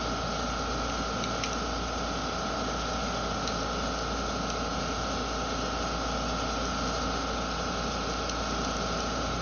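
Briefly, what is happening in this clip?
Steady machine hum of a running motor, a deep rumble with a constant whine on top, unchanging throughout. A few faint small clicks sound from screwdriver work on the plastic mouse shell.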